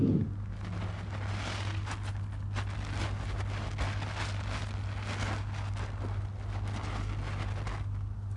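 Foamy, wet IKEA mesh bath puffs squeezed and kneaded by hand in soapy water: squishing and crackling of lather, swelling with each squeeze about once a second, over a steady low hum. A short low thump at the very start is the loudest sound.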